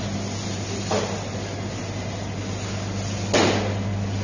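Steady low machine hum with a faint high hiss, broken by a soft knock about a second in and a sharper knock with a short ringing tail about three and a half seconds in.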